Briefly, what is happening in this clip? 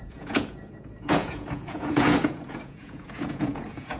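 Plastic housing of an HP Smart Tank 515 printer being closed and pressed back into place by hand: a series of separate plastic knocks and clicks.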